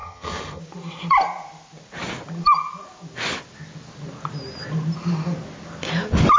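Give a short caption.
Beagle puppy giving a string of short yips, small barks and whines, many dropping in pitch, in reaction to breath being blown on her.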